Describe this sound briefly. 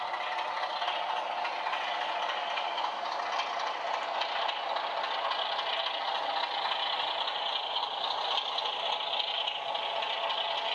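Heljan model of a BR Class 33 diesel locomotive with a Loksound 4 sound decoder playing the Class 33's Sulzer diesel engine sound through a small speaker as the locomotive pulls a train of empty tank wagons, along with the rattle and clatter of the model train running on the track. The sound grows slowly louder as the train comes closer.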